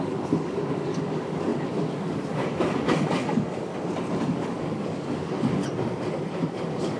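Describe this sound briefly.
Inside an R62A subway car running along elevated track: the steady rumble of the car with wheels clacking over rail joints.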